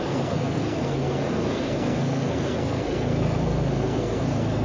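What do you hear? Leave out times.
Rescue helicopter hovering close overhead: loud, unbroken rotor and turbine noise with a low throb.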